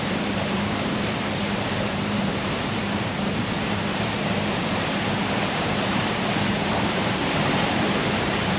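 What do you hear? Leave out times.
A sightseeing icebreaker ship underway on open sea: a steady rush of wind and water along the hull, with a constant low engine hum underneath.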